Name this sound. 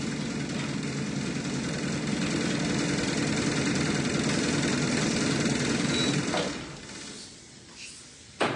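motor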